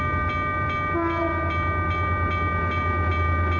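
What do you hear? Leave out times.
A level-crossing warning bell rings rapidly and without a break. Under it.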